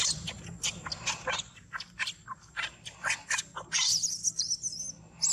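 Baby macaque screaming: a rapid run of short shrill squeals, then a long high wavering scream about four seconds in and one more short scream near the end.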